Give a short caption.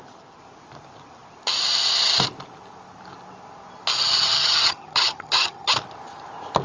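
Cordless power driver driving small screws into the plastic cover of a car door latch assembly.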